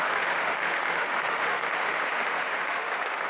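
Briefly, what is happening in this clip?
Theatre audience applauding.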